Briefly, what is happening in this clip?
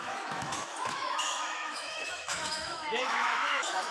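Sounds of a basketball game in progress: a basketball bouncing on the court as it is dribbled, with young players and courtside spectators shouting.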